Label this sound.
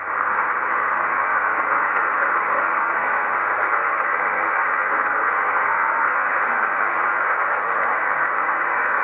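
radio receiver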